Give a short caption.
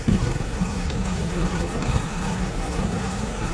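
Steady wind and road rumble from a bicycle ridden along a paved road, picked up by a bike-mounted camera's microphone.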